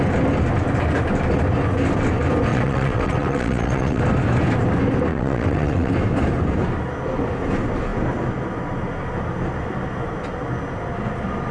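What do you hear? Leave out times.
Tram running on its rails, heard from the driver's cab: a steady rumble with scattered wheel clicks.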